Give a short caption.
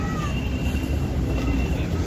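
Low rumble of wind on the microphone.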